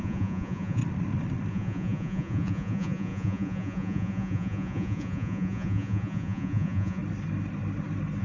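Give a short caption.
Hot air rework gun's blower running with a steady low rumbling hum.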